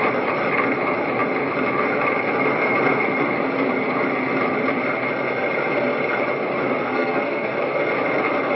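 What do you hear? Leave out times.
Electric airplane taxiing: a steady whir from its electric motor and turning propeller.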